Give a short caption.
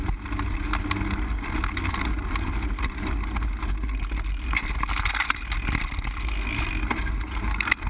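Mountain bike riding fast over a dirt singletrack, heard through a camera mounted on the bike: a steady, loud rumble of tyres and wind on the microphone, with scattered sharp clicks and rattles as the bike goes over bumps.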